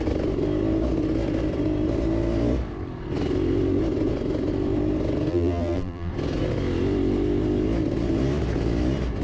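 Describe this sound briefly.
Honda CR500's 491 cc single-cylinder two-stroke engine revving up and down under load as the bike climbs a rocky trail, its pitch rising and falling constantly.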